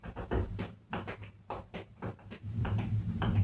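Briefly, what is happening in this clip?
Tap shoes striking a hard floor in quick, uneven rhythms of toe and heel taps, hoofing style.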